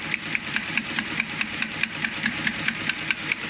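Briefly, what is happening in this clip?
Broom brush tufting machine running.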